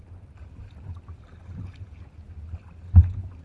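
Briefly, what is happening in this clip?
Water lapping and slapping against a kayak's hull close to the camera.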